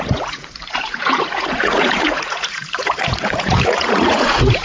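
Canoe paddle strokes in lake water: the blade dipping and pulling, with small splashes and drips running off it.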